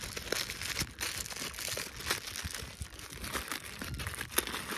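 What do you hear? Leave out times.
Clear plastic packaging bag crinkling and rustling in quick, crackly bursts as hands work it off a die-cast toy tractor.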